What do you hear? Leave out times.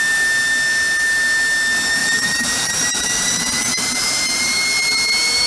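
F-16's afterburning turbofan engine running on a test stand.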